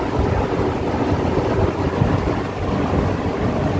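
Torrential rain pouring down steadily, a continuous even hiss.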